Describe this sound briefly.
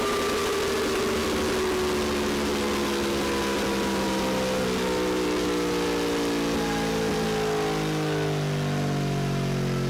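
Yamaha R1M's crossplane inline-four on a chassis dyno, its revs falling slowly and steadily from high rpm as engine and roller run down after a full-throttle power run.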